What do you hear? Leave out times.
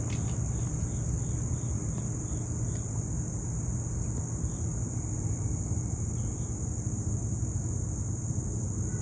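Steady, high-pitched chorus of insects.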